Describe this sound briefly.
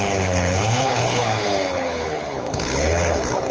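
Stihl 070 chainsaw's large two-stroke engine running, its revs rising and falling over and over while a screwdriver works at the saw. This is a test run after a repair for loss of power, sputtering and backfiring.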